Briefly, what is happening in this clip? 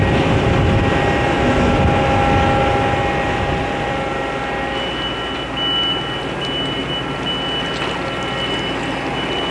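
Steady hum of a berthed ferry's engines and generators, several steady notes over a noisy bed.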